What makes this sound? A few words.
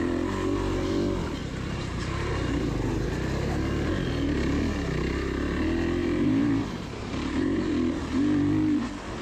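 racing engine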